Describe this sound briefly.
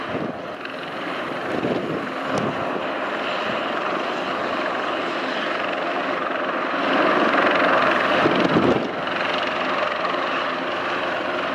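Airbus H225 twin-turboshaft helicopter running on the ground with its main rotor turning. It makes a loud, steady turbine and rotor sound made of several held tones, swelling louder a few times.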